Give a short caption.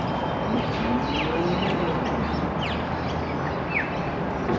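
Short bird chirps scattered over a steady outdoor background hiss.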